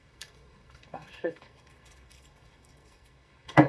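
Scissors cutting a syngonium stem during pruning: two short, crisp snips, one right at the start and one about half a second later.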